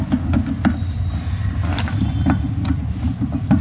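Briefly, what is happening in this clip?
Scattered light clicks and taps of plastic push-button contact elements (NO/NC blocks) being handled and snapped back into place, over a low steady hum.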